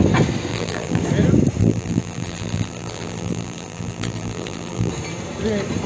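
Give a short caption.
Linde R14 electric reach truck driving and manoeuvring with its forks lowered.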